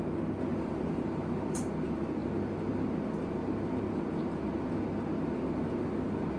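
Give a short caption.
A steady, low mechanical rumble from a running machine, unchanging throughout.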